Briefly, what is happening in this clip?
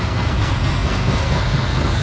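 Loaded freight cars rolling past at speed, their wheels clattering and rumbling on the rails.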